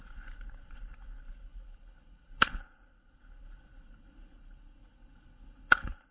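Two shotgun shots fired at flying ducks, about three seconds apart, over a steady low rumble of wind on the microphone.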